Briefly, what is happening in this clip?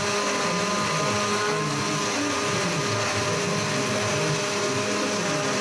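Countertop blender running steadily, pureeing tomatoes, water and serrano chiles into salsa, with a constant motor whine over the churning liquid.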